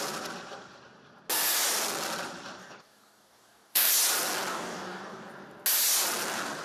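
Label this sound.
gunfire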